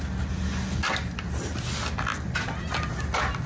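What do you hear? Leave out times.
About eight light knocks and clicks at irregular intervals.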